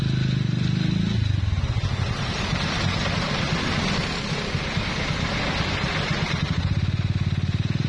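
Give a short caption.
Motorcycle engine running while riding, its pitch rising and falling repeatedly as the throttle opens and closes, with rushing road and wind noise at times.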